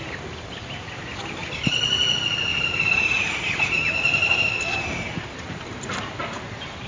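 A high whistling tone with overtones, held for about three seconds from about two seconds in. It dips slightly in pitch and breaks briefly near the middle, over faint outdoor background noise.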